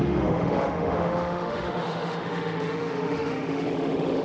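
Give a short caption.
Supercharged drag boat engines running hard on passes down the course, a loud, steady engine note.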